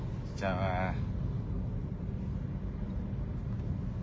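Steady low rumble of a Toyota Vios's engine and tyres, heard from inside the cabin of the moving car.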